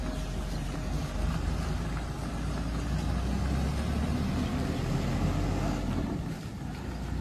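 Large cargo truck's engine running as the truck drives away up the road, a steady low drone.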